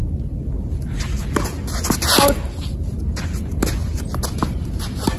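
Tennis ball being hit by rackets and bouncing on the court during a rally: several sharp pops about a second apart, the loudest about two seconds in, with shoe scuffs on the court surface.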